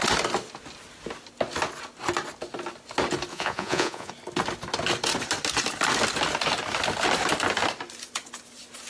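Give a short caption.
A label printer, its cables and parts being packed back into a cardboard box: a string of separate knocks, thuds and scrapes of cardboard and plastic.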